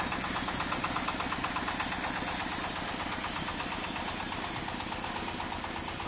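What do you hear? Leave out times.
Single-cylinder diesel engine running steadily at idle, with an even, rapid beat.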